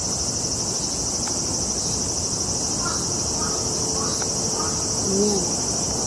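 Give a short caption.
Steady, high-pitched insect drone that runs on without a break.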